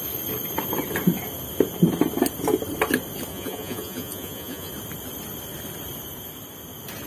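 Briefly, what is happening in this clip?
Small birds chirping in short falling notes over a steady high whine.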